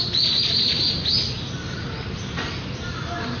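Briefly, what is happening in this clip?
Small bird chirping.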